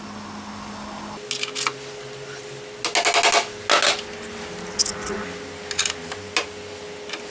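Light metal-on-metal clicks from a metal tool against a stainless pipe drill guide on a steel hinge: a quick ringing rattle about three seconds in, a sharper tap half a second later, then a few faint clicks.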